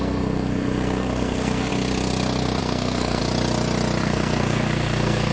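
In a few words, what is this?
boat engine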